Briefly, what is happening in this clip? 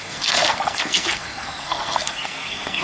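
Hands digging in wet, sticky mud and handling a wooden log: a string of irregular soft squelches, scrapes and knocks.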